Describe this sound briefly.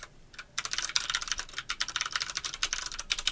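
Typing on a computer keyboard: a few keystrokes, a short pause.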